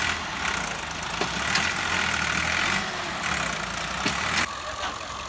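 Massey Ferguson 260 Turbo tractor's diesel engine running steadily under load as it tries to drag a loaded trolley out of deep sand, its rear wheels half buried. A few short sharp knocks sound over the engine.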